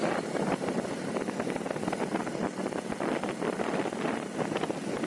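Wind rushing and buffeting over the microphone on a moving motorised two-wheeler, a steady rough noise with irregular gusty flutter, with road and engine noise underneath.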